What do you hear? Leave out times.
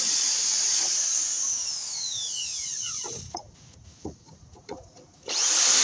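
Corded electric drill running at full speed while boring a hole.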